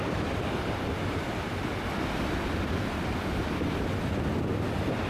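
Steady wind buffeting the microphone on the open deck of a ferry under way, over a low rumble from the ship and the water.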